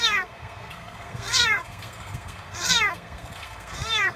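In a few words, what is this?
kitten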